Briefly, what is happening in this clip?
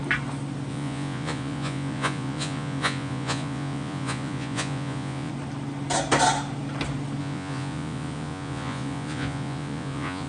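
Cooking utensil clinking against a frying pan in sharp single taps.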